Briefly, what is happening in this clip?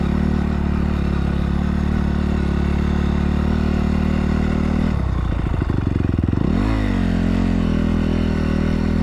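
Honda CRF250R single-cylinder four-stroke dirt bike engine running as the bike is ridden.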